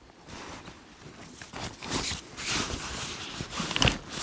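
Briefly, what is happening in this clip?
Rustling, scraping and handling noises of camping gear being packed into a rucksack by hand, coming in irregular spells with a few sharp clicks.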